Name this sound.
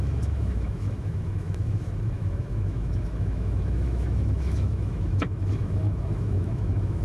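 car interior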